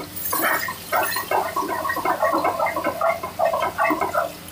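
Wooden spatula stirring a thick masala of onion, tomato and yogurt in a metal kadai, kept going without pause so the yogurt does not curdle. Faint, irregular soft scrapes and small wet squelching blips, several a second.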